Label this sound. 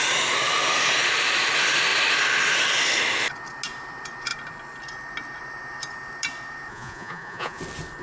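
vacuum cleaner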